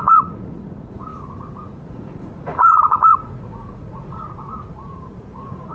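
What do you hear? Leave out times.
Zebra dove (local perkutut) singing.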